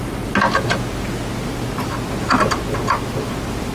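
A few light clicks and taps of metal tweezers and a soldering iron tip against a circuit board and its components: one about half a second in, a pair around two and a half to three seconds, and another near the end.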